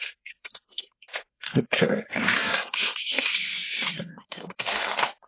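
Foil trading-card pack wrapper crinkling and clicking under the fingers, then peeled open with a long tearing rustle from about two seconds in. A shorter rustle comes near the end.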